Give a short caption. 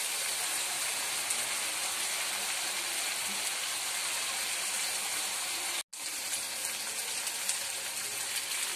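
Hot oil sizzling and crackling steadily in a kadai as chili paste fries in it, being cooked until its raw smell goes.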